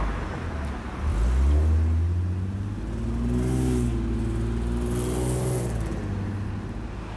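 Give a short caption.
Steady low rumble of a running vehicle engine with road noise.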